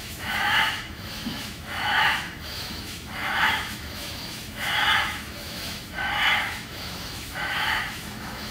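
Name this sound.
breathing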